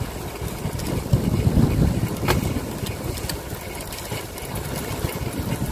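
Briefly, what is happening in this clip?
Gusty low rumble of wind and road noise on a microphone moving along with cyclists.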